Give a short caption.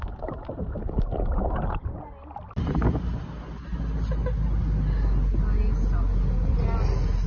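Underwater sound of snorkellers: muffled bubbling and splashing with many small clicks.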